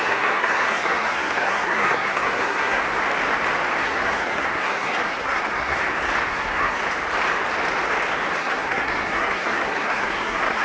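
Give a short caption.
Audience applause.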